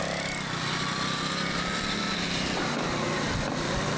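Small gas engine of a motorized ride-on cooler running steadily as it drives along, with two short clicks about three seconds in.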